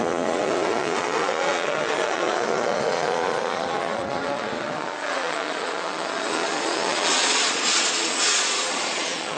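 Engine of a performance vehicle pulling away at low speed: its pitch rises, dips at a gear change about two and a half seconds in, climbs again, then eases off.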